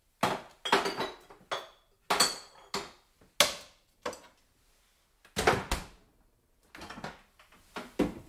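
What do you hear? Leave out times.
Someone rummaging through a refrigerator, shifting things around: irregular knocks, clatters and short rustles, with a few heavier thumps.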